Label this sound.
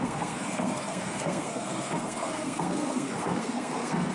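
press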